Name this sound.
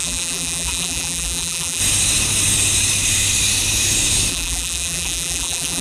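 insects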